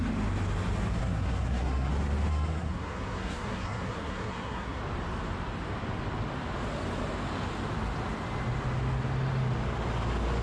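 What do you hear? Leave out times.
Road traffic at a city junction.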